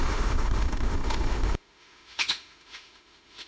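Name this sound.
car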